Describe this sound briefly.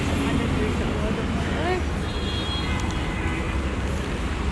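Road traffic on a busy city street.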